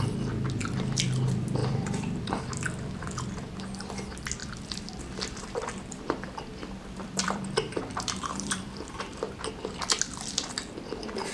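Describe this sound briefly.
Close-miked eating.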